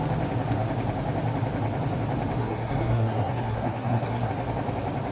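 Steady low mechanical hum of a running motor, unchanging in level.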